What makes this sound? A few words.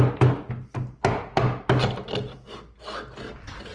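rubber mallet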